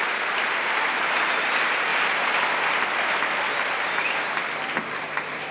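Arena crowd applauding after a point in a table tennis match, the clapping thinning out over the last second or two.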